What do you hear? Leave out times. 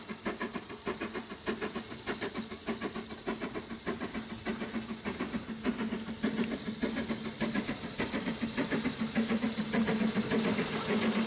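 BR Standard 9F 2-10-0 steam locomotive No. 92212, a two-cylinder engine, working a passenger train: a rapid, steady rhythm of exhaust beats that grows louder as it approaches and passes close by.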